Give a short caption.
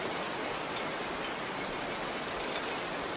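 Heavy rain falling steadily, a dense hiss with scattered drop splashes.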